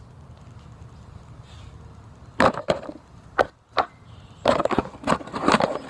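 Sharp knocks and clatter of things being handled on a table close to the microphone: a few separate knocks about two and a half and three and a half seconds in, then a quick run of clattering knocks.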